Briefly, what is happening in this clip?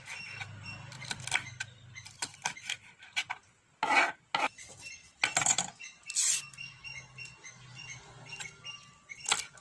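Kitchen knife chopping on a wooden cutting board: irregular sharp taps as onion and green chillies are cut.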